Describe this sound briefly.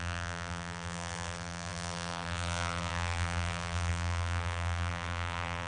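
Supercharged VW hatchback's four-cylinder engine running.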